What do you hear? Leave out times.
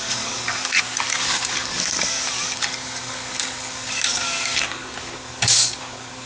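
Irregular sharp clicks and snaps from the metal cassette compartment and catch of a Sony CCD-TRV128 Hi8 camcorder as it is opened, closed and handled.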